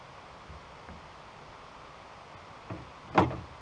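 Coot ATV rolling slowly over a rough woodland trail: a steady low running noise with scattered knocks from the body, and one sharp, loud clunk about three and a half seconds in.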